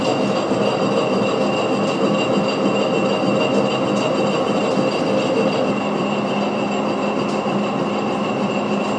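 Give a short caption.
Monarch engine lathe running under power feed as a boring bar takes a 0.060-inch cut inside a long steel pipe turning in a steady rest. A steady mechanical drone with a thin, constant high whine over it.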